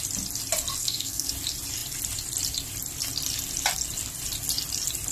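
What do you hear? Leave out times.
Oil sizzling steadily in a frying pan as dried squid and eggplant slices shallow-fry, with many small crackles and pops and a few brief falling squeaks from spitting oil.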